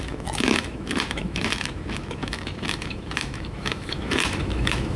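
Biting and chewing candied black grapes (tanghulu): the hard sugar shell cracking between the teeth in irregular sharp crackles, two or three a second.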